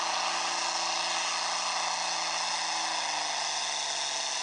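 John Deere farm tractor's diesel engine running flat out under heavy load while pulling a weight-transfer sled, with a thin high whistle over the engine note. The pitch sags a little in the second half as the load builds.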